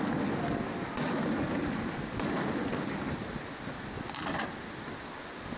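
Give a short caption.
Aerial fireworks display: many sharp bangs and crackles in quick succession over a continuous low rumble of bursts.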